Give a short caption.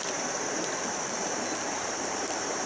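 Steady high-pitched drone of insects over the even rushing hiss of a river.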